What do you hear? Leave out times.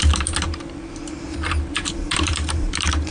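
Typing on a computer keyboard, three short bursts of rapid key clicks with brief pauses between them.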